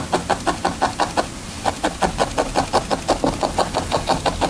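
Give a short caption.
A felting needle stabbing repeatedly into wool on a pad.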